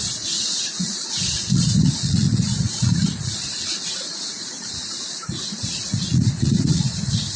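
Handheld whiteboard eraser rubbing back and forth across a whiteboard, wiping it clean in two spells of strokes, the second starting about halfway through.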